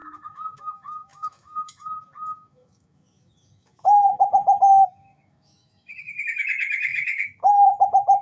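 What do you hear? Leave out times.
Zebra dove (Bangkok perkutut) cooing.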